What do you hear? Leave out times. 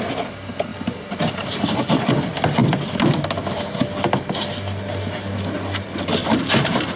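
A new pleated cabin filter being worked by hand into its plastic housing: plastic rubbing and scraping with many irregular sharp clicks and knocks.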